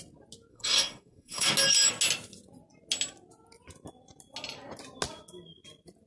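Padlock and metal gate clinking and rattling as the lock is handled, loudest for a second about one and a half seconds in, with one sharp click near the end.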